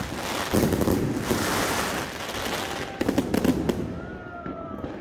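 Jorge JW 4013 Z-shape firework cake firing its finale: dense crackling with bangs, a last cluster of bursts about three seconds in, then thinning to scattered pops as the cake finishes.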